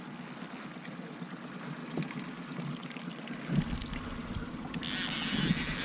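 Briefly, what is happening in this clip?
Outboard motor of a trolling fishing boat running.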